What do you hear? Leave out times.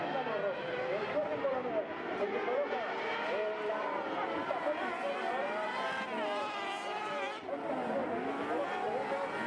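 Several car-cross buggies racing on a dirt track, their high-revving motorcycle engines rising and falling in pitch together as they accelerate through the corners.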